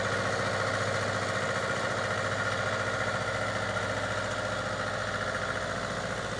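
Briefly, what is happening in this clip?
Small diesel flatbed truck's engine running at a steady, low speed as the truck drives away, its sound fading gradually.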